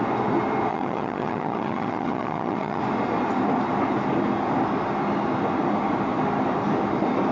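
JR East E531 series electric train running steadily at speed, heard from inside motor car MoHa E530-7. A constant rumble and hiss of wheels on rail and running gear, with no clear rise or fall in pitch.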